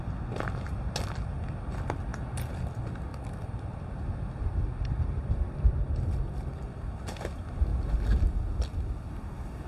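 Wind buffeting the microphone over a steady low rumble, with scattered crunching steps on gravel ballast.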